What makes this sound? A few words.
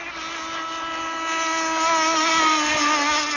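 model powerboat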